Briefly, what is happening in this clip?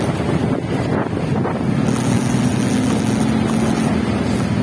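Motorcycle engine running with wind noise on the microphone while riding in slow city traffic.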